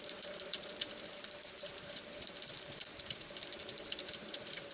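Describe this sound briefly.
Underwater ambience picked up by a submerged camera: a dense, continuous crackle of tiny clicks, with a faint steady hum beneath.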